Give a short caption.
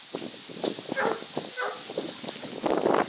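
Setter dogs barking and yelping in quick runs of short, high calls.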